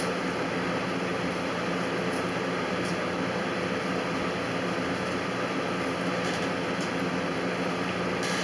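Steady background hiss and hum, with a few faint, brief scrapes of a knife paring the skin from a prickly pear cactus pad on a plastic cutting board, and a slightly louder short rustle near the end.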